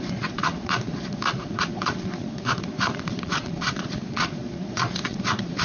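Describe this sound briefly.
Kitchen knife chopping fresh coriander on a plastic cutting board.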